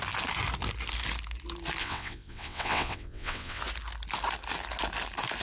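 Plastic packaging of a pack of mosaic tiles crinkling and rustling in irregular bursts as it is handled and pulled from a clear plastic display.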